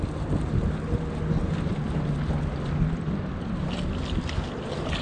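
A boat's motor running steadily with a low, even hum, with wind buffeting the microphone; a few light clicks come near the end.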